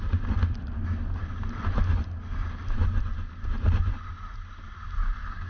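Wind buffeting a GoPro Hero 8's microphone during a ski run, an uneven low rumble, with the hiss of skis sliding over snow. The ski hiss eases for a second or so about three and a half seconds in.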